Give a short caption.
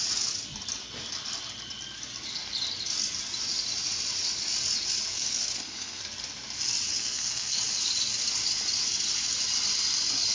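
A battery-powered Thomas the Tank Engine toy train's small motor and gears running with a steady high whirring rattle as it drives itself around a plastic track.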